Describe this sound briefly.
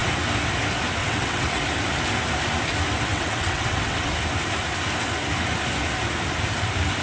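Heavy rain falling steadily on banana plants: an even, unbroken hiss that neither builds nor eases.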